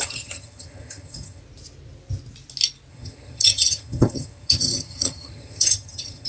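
Small plastic building blocks clicking and clattering against each other as they are picked up and handled, in a run of faint irregular clicks, the loudest about halfway through.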